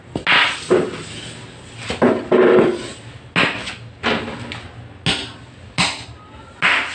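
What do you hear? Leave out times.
A stick and a metal rod knocking and scraping on a tiled floor while trying to pin and lift a small snake.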